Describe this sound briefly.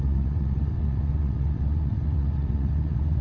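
A steady low rumble from a running motor, with a fast flutter to it.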